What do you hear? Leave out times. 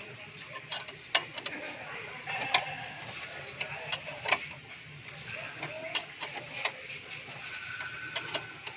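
Irregular sharp metallic clicks and ticks as a Mitsubishi 4G13 four-cylinder engine is turned over by hand at the crankshaft pulley with its valve cover off. This is the stage of a valve clearance adjustment where the crank is turned until the exhaust rocker sinks.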